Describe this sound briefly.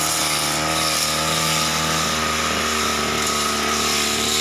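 Backpack brush cutter's small petrol engine running steadily at high speed while its cutting head trims low hedge and weeds, the pitch wavering slightly as it meets the plants.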